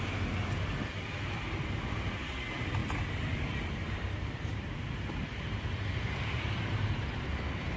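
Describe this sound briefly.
Steady street traffic noise, a low rumble of passing vehicles that swells and eases.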